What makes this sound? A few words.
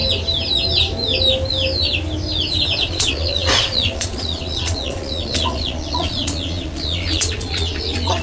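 chick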